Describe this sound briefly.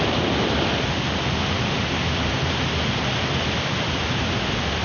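Waterfall rushing steadily, with cascades of water splashing onto rocks. The level changes abruptly up or down several times.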